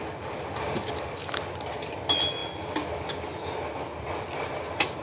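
A few sharp metallic clicks and clinks as metal luggage cases and fittings are handled on a motorcycle's rear rack. The loudest comes about two seconds in with a brief ring, and two more follow about five seconds in, over steady background noise.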